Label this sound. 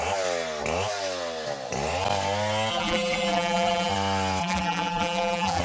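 chainsaw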